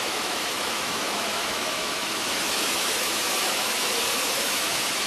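Steady, even hiss of background noise with no distinct clicks or other events.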